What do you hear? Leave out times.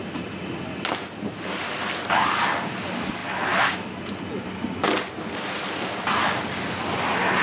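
Water-jump runs: skis and snowboards rushing down a wet ramp and splashing into the pool.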